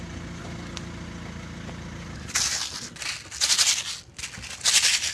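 A low steady hum, then three loud crackling rustles of stiff, crushed plastic being picked up and handled.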